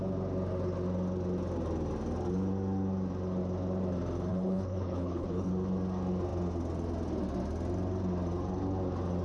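Toro Recycler self-propelled lawn mower running steadily while it cuts overgrown grass and weeds, its engine note wavering a little as the load changes.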